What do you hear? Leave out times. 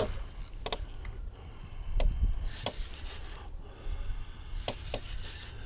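Water splashing and lapping around a bass boat as a hooked fish is reeled in close. A low rumble sits underneath, with scattered sharp clicks.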